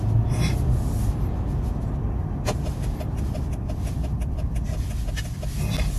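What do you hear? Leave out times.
Car interior noise while driving: a steady low engine and road rumble.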